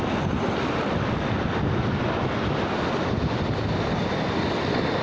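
Sea surf churning and washing against the rocks below a cliff, with wind buffeting the phone's microphone: a steady rushing noise.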